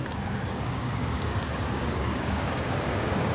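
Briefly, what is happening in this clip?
Outdoor air-conditioner condenser unit running, a steady rushing fan noise that grows louder as the phone comes up close to it.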